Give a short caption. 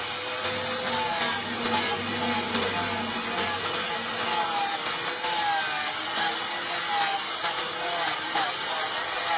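Angle grinder with a sanding pad running against a wooden sword handle, its high motor whine wavering in pitch as it bears on the wood.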